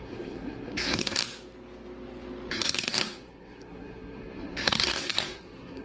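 MIG welder laying three short stitch welds on the thin sheet-metal seam of a 1965 Mustang's quarter panel and wheelhouse, each a crackling buzz of about half a second, about two seconds apart, with its wire speed just turned up to stop a weld running too hot. The result is 'just making a mess.' A steady fan hum from the fume extractor runs underneath.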